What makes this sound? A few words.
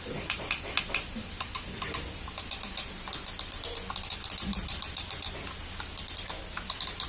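mouse button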